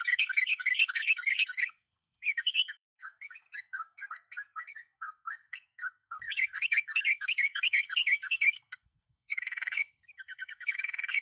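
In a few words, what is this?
bulbul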